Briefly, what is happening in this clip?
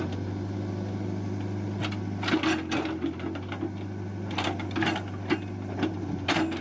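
Case backhoe loader's diesel engine running steadily, its pitch shifting now and then as the hydraulics take load.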